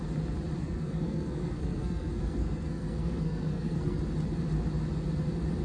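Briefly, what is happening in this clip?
Airbus A320 turbofan engines at low taxi thrust heard from inside the cabin: a steady, even hum with a low rumble beneath it as the airliner taxis.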